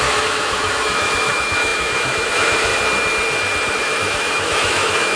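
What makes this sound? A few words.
hair dryer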